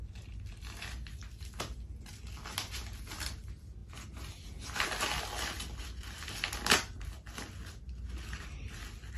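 Crinkling and rustling of small toy packaging and doll clothes being handled by hand, in irregular bursts, loudest about five seconds in, with a sharp click about six and a half seconds in.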